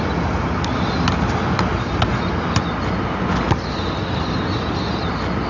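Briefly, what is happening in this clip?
A football struck by a foot.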